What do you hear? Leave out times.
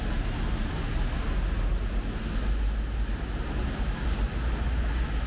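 City street traffic noise: a steady low rumble of passing vehicles.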